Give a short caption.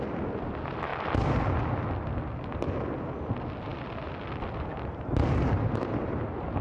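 Fireworks going off: aerial shells and building-mounted pyrotechnics banging and crackling.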